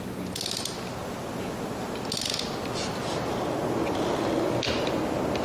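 Half-inch drive ratchet on a torque multiplier clicking in two quick runs about two seconds apart, as it is swung back between pulls while loosening a heavy truck's lug nuts. Two single metal clicks follow near the end.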